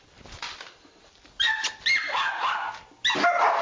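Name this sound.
dog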